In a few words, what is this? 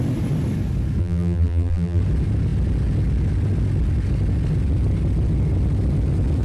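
vehicle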